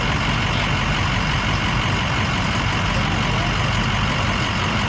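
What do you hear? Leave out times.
Fire trucks' diesel engines running steadily at idle, a low rumble under a constant broad hiss.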